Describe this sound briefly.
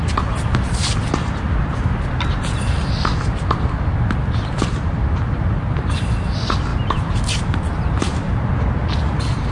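Tennis balls struck by racquets and bouncing on a hard court during a rally.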